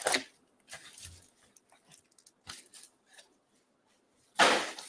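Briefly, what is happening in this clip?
Wrapped trading card packs being pulled out of a cardboard hobby box and set down in stacks on a wooden table: a string of short crinkles and taps.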